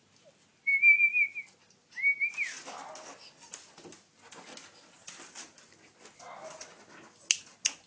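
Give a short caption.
Puppies whining in short, high-pitched whimpers several times.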